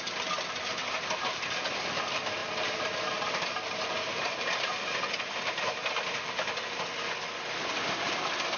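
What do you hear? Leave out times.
Tractor-mounted Valentini stone crusher grinding up road asphalt and stony soil: a steady, dense crackle and clatter of crushed stone over the tractor's running engine.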